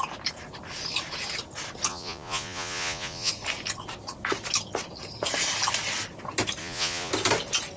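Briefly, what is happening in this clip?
A person chewing and eating pad thai noodles close to the microphone.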